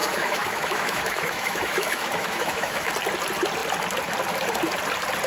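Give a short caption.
Small rocky woodland brook, full after a day and a half of rain, running and trickling over stones in a steady rush.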